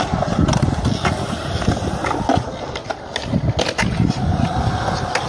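Skateboard wheels rolling on a concrete skatepark surface with a low rumble, broken by several sharp clacks. The loudest clack comes just before the middle.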